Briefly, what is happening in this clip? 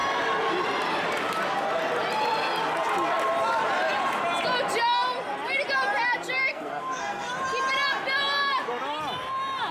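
Crowd of spectators talking and shouting encouragement to runners, with many voices overlapping.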